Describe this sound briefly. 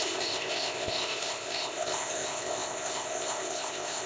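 Crystal toy electric sewing machine from 1960s Japan running steadily, its small motor and needle mechanism making an even mechanical whir at constant speed.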